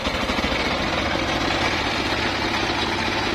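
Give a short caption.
Homemade engine-driven circular saw bench cutting a log lengthwise: a high whine from the blade in the wood over the engine running steadily.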